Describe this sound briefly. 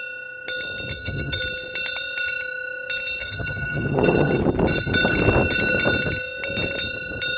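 A Korean temple wind bell (pungyeong) hanging from the eaves, ringing over and over as the wind swings its clapper, so its tones never die away. Strong gusts of wind rush past.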